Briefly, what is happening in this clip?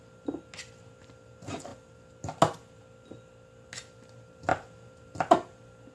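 Kitchen knife slicing Vienna sausages into thin diagonal pieces on a cutting board.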